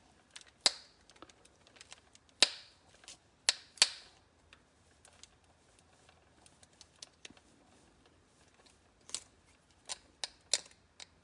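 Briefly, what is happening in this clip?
Thin metal tool clicking and scraping against the circuit board and plastic earcup shell of a Soundcore Life Q20 headphone while prying the chip board out. The sharp clicks come irregularly, with quiet gaps between them.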